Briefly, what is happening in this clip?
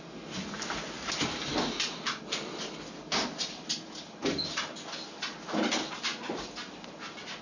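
Newborn English Springer Spaniel puppies giving a few small squeaks and grunts, amid scattered short clicks and rustles.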